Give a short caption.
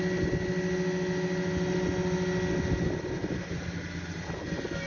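Truck engine and digger derrick hydraulics running steadily.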